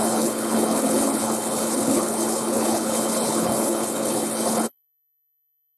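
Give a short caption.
Home smoke alarm going off, set off by smoke from the grilling meat.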